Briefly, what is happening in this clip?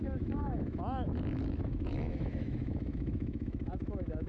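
Kawasaki KX450 four-stroke single-cylinder dirt bike engine running as it is ridden along a dirt trail, its pitch rising and falling with the throttle.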